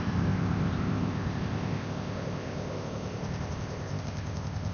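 Steady low engine rumble. A faint, fast, high-pitched ticking trill joins in for the last two seconds.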